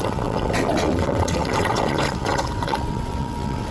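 Stingless-bee (kelulut) honey being sucked out of broken honey pots through a thin plastic tube: a wet gurgling suction noise with many small clicks, which stops about three seconds in.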